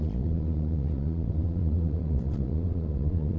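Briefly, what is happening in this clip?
Steady low rumble of an airliner's engines and rushing air heard inside the cabin while it descends on approach with flaps extended, with a faint steady hum underneath.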